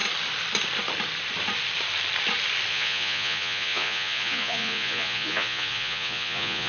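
Chopped vegetables sizzling steadily as they fry in a large aluminium kadai, while a long flat metal spatula stirs and scrapes through them, giving a few short clicks of metal on the pan. The vegetables are partway through their first fry for a shukto.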